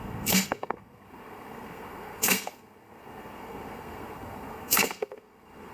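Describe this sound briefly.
Edgun Leshiy 2 semi-automatic .22 PCP air rifle firing pellets.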